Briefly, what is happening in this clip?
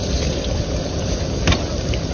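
Herring fillets sizzling in hot oil in a frying pan, a steady crackle with three sharper pops.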